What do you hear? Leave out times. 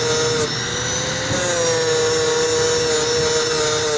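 Electric angle grinder grinding down a weld on stainless steel pipe. Its motor whine drops in pitch several times as the disc is pressed onto the metal and rises again as the pressure eases, over a steady hiss of abrasive on steel. This is the weld bead at a pipe elbow being ground smooth.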